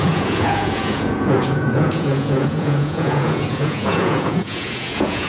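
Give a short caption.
Pretzel ghost train car rolling along its track: a steady rumble with frequent knocks and rattles from the wheels and car.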